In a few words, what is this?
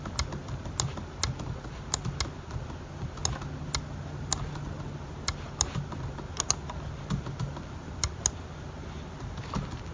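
laptop keyboard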